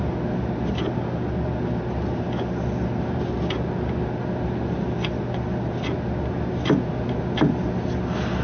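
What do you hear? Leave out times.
Fine wood chisel paring and rounding over a wooden rifle buttstock by hand: scattered small cutting clicks and scrapes as shavings come off.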